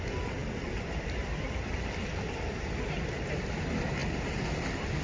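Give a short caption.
Wind buffeting the microphone in uneven gusts over the soft wash of small sea waves on the shore.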